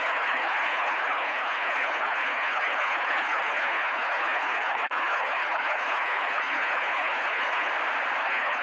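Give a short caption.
Steady, even hiss like static that does not change at all; no engine rumble, horn or impacts stand out.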